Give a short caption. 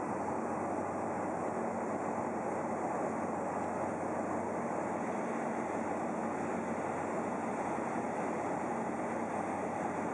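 Cabin noise of a Cessna in flight: the engine and propeller make a steady, loud drone that holds at the same level throughout.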